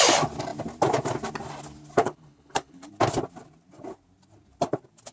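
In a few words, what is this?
miter saw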